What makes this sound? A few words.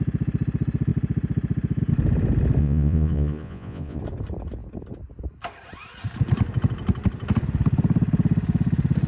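kart engine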